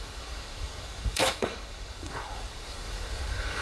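Compound bow shot from full draw: a single sharp crack of the string releasing about one and a half seconds in, followed a fraction of a second later by a second, fainter knock.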